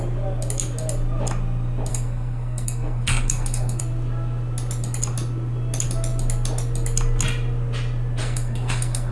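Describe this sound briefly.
Computer mouse and keyboard clicks, irregular and frequent, as vertices are selected and moved, over a steady low electrical hum.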